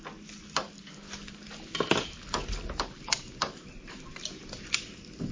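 Irregular sharp pops and small splashes of fish feeding at the water's surface, a few a second and uneven in strength, over a faint steady hum.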